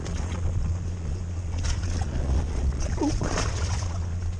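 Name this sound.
splashing water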